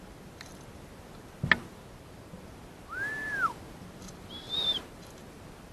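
A sharp knock, then two whistled notes: one rising and falling back over most of a second, then a shorter, higher one.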